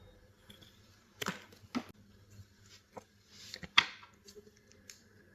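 A few faint, scattered clicks and a short snip as a small gold-plated speaker plug is handled and a piece of red heat-shrink tubing is cut to length and fitted over it.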